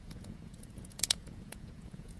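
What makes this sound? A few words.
clicks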